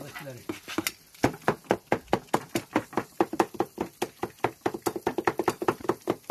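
Cleaver chopping grilled kokoreç on a cutting board: rapid, even strikes, about six a second, from about a second in.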